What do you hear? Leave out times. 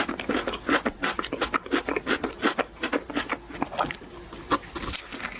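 Close-miked eating of a soft purple cream-filled roll with chocolate sandwich cookies inside.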